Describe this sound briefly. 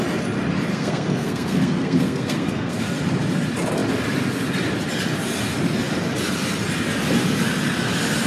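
Freight train cars rolling past, their steel wheels clicking over rail joints, with a few brief wheel squeals.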